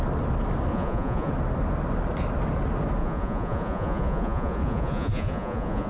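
Steady road and engine noise inside a car's cabin while it is driven: a low, even rumble with no break.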